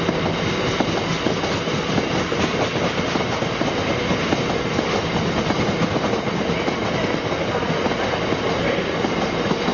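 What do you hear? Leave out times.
Long rake of loaded open box wagons on a freight train rolling steadily past, wheels clattering over the rail joints in a continuous rumble.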